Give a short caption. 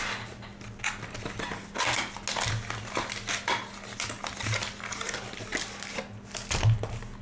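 Hands opening a trading-card hobby box and handling foil-wrapped card packs: scattered clicks and scrapes of cardboard and wrappers.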